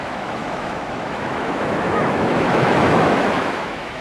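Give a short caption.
Sea waves breaking and washing up a sandy beach.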